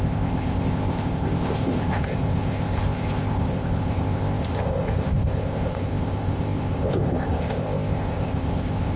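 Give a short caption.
A boat's engine running steadily at an even, unchanging speed.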